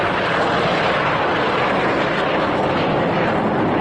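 Four Kawasaki T-4 jet trainers' twin turbofans at takeoff power as the formation lifts off and climbs away: loud, steady jet noise.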